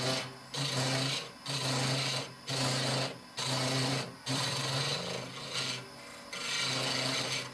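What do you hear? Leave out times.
Hollowing cutter on a bar, held in a homemade hollowing rest, cutting inside a spinning horse chestnut hollow form.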